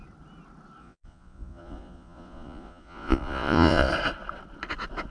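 Rustling and scraping handling noise from movement close to the camera on the ice, loudest for about a second midway, with a sharp knock at its start and a few quick clicks after it.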